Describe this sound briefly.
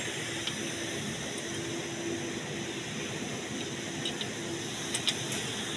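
Steady mechanical rumble and hum of a car repair workshop.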